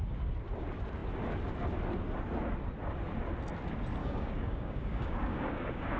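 Jet noise from a Saab 37 Viggen's Volvo RM8 turbofan as the fighter flies its display: a loud, steady rumble.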